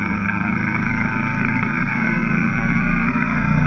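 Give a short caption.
Aprilia RSV4 superbike's V4 engine, heard from on board.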